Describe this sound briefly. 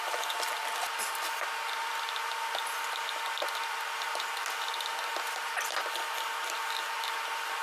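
Scattered clicks and knocks of a mechanical microwave timer, its wires and an extension cord being handled and pressed into a small wooden box.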